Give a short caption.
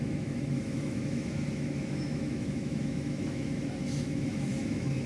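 Automatic car wash machinery running: a steady low rumble with a constant hum, and a few short sharp ticks.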